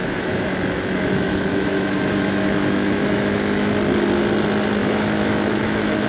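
Motorcycle engine running at a steady pitch while riding, over a steady rush of wind and road noise.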